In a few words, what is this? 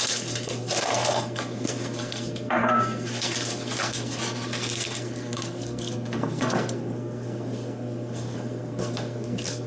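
dishes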